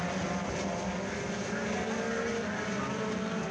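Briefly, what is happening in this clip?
A field of Hornet-class compact race cars running laps on a dirt oval, several engines heard at once. Their pitches rise and fall as the cars accelerate, lift and pass.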